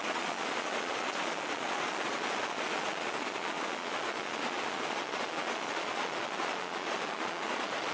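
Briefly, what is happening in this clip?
Steady rush of a river in spring flood, whitewater rapids churning over and around boulders.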